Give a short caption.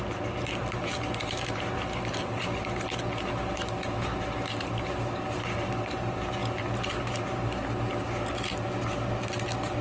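Small irregular clicks and crackles of hands prying a marker out of its plastic holder on a cardboard coloring-book package.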